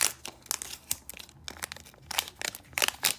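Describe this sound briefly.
Shiny foil trading-card pack crinkling and tearing as it is opened and a card in a plastic holder is slid out.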